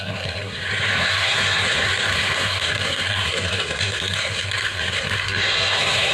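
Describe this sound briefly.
Kue lumpur batter sizzling as it is poured into the cups of a hot non-stick kue lumpur mold.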